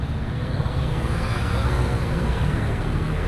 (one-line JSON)
{"title": "莿桐鄉零售市場, Citong Township - Walking in the market", "date": "2017-03-01 09:51:00", "description": "Walking in the market, From the outdoor market into the indoor market, Traffic sound", "latitude": "23.76", "longitude": "120.50", "altitude": "41", "timezone": "Asia/Taipei"}